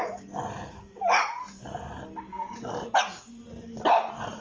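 Pug barking at a cat outside a glass door: about four short, sharp barks roughly a second apart.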